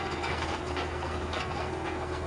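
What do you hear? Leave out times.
Small tractor's diesel engine running steadily under load while pulling a land roller over tilled soil.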